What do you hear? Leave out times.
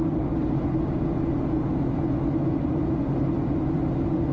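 Steady airliner cabin noise on descent: a low, unchanging drone of the jet engines and air rushing past the fuselage.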